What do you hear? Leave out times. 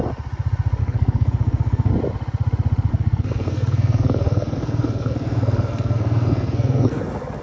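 Royal Enfield motorcycle running as it is ridden, with a steady low engine drone.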